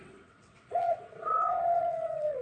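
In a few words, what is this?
dove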